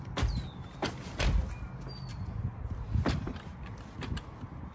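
Folded Keenz 7S+ stroller wagon being loaded into a minivan's cargo area: several clunks and knocks of its aluminium frame and plastic wheels against the cargo floor, over low handling noise.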